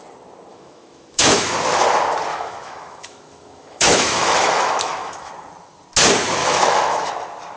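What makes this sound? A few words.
shotgun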